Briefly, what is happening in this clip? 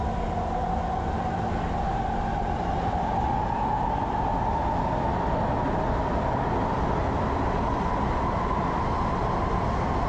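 Singapore MRT train running, with a steady low rumble under an electric motor whine.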